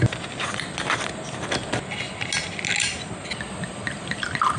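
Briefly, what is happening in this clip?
A series of sharp clicks and light knocks at irregular intervals, from small objects being handled.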